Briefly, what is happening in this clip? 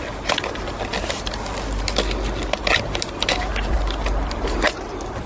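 Irregular clicks and clacks of a plastic trail camera, its strap buckle and a steel cable lock being handled and unfastened from a tree trunk.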